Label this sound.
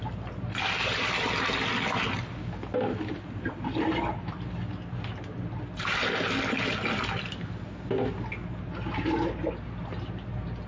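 pouring water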